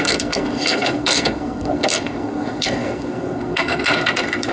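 Socket ratchet clicking in short runs as steel bolts are tightened, with scattered metal clinks. There is a pause of about a second and a half in the middle.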